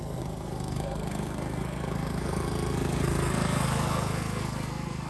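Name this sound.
riding lawn mower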